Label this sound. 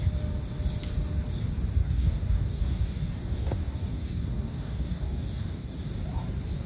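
insects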